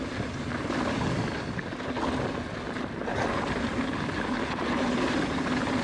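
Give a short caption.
Mountain bike rolling over rocky, gravelly singletrack: tyres crunching on loose rock, with many small knocks and rattles from the bike as it rides over the rough ground.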